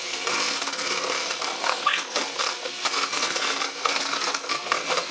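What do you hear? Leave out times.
Electric hand mixer running, its beaters clattering against the bowl as they whip egg whites into meringue.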